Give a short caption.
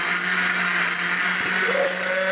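Electric blender motor running at full speed, grinding peeled ginger in cooking oil into a paste.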